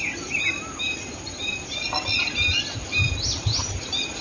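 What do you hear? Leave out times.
Many small birds chirping and calling over a steady high-pitched insect drone.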